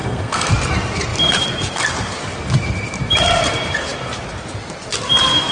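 Badminton doubles rally: several sharp racket strikes on the shuttlecock about a second apart, with short high squeaks of shoes on the court floor and the thud of footwork between hits.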